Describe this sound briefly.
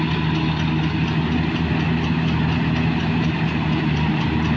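Combine harvester's diesel engine and threshing machinery running steadily while cutting paddy: a constant drone with faint regular ticking.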